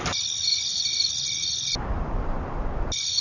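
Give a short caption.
Room ambience that switches abruptly at each cut.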